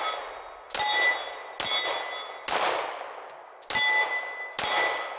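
Gen 4 Glock 21 .45 ACP pistol fired five times at a steady pace, about one shot a second. Each shot is followed by the ringing clang of a steel plate target being hit.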